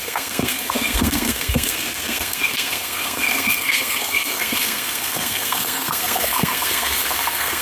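Footsteps and scuffs on dry rocky ground: a run of sharp clicks and a couple of dull knocks in the first three seconds, then only a faint steady hiss.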